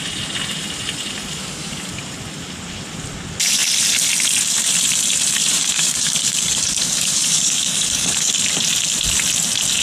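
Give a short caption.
Chopped vegetables sizzling in a hot metal tray on a wood stove: a steady crackling hiss.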